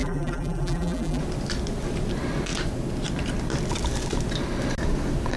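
A flexible silicone mold being bent and peeled off a cured resin coaster, making a run of small, irregular clicks and taps as the mold releases and the hard resin knocks lightly, the sharpest about two seconds in.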